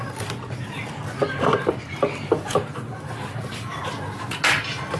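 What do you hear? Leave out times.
Pneumatic brad nailer firing again and again into a wooden frame.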